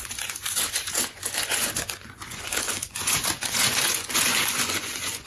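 Paper crinkling and rustling as a small striped paper gift bag is opened by hand, with a short lull a little over two seconds in.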